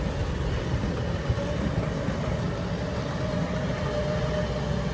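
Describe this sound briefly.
A 4WD's winch whining steadily as it hauls the vehicle up a steep muddy creek bank, over the low rumble of the vehicle's running engine. The whine drifts slightly in pitch as the load changes.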